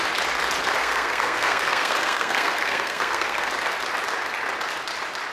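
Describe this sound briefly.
A small congregation applauding.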